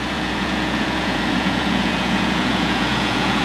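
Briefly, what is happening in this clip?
Diesel engine of a TYM 574 Hydro C tractor running steadily, growing louder as the tractor comes closer.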